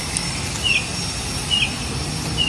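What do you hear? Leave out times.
Small birds chirping in quick repeated runs of short notes over a low, steady outdoor rumble.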